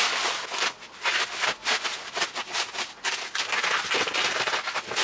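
Plastic stretch wrap crinkling and crackling as it is pulled and torn off a cardboard box, in irregular rustles with one sharper click a little under one and a half seconds in.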